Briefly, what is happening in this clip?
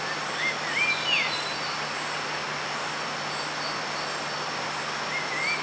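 Tropical forest ambience: a loud, steady hiss with thin high insect whines.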